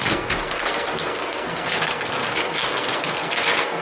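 Grey plastic anti-static bag crinkling and rustling as it is handled: a steady crackle with louder crinkles scattered through.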